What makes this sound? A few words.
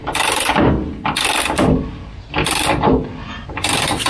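ratchet wrench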